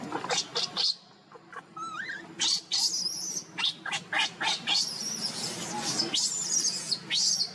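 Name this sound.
monkey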